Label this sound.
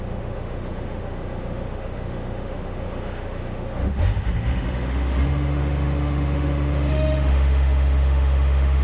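excavator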